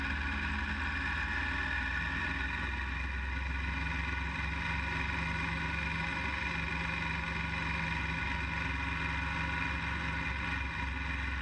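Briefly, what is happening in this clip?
Motorcycle engine running at a steady, low road speed, heard from the bike itself.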